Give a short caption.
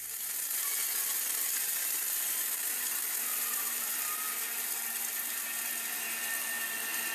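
Electric mixer grinder running at full speed, grinding cocoa into a fine powder in its jar.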